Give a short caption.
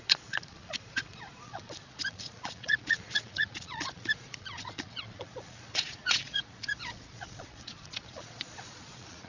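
Grey francolin giving quiet, short chirps and squeaky notes at irregular intervals, with some brief downward-sliding squeaks, among many small sharp clicks.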